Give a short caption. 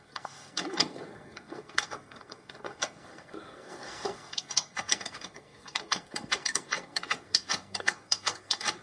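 Ratchet wrench clicking as a bolt is wound in on the rear exhaust mounting bracket: a few scattered clicks.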